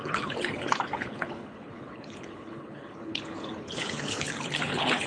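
Water lapping and trickling among the rocks at the foot of a jetty, with small scattered clicks; it grows a little louder near the end.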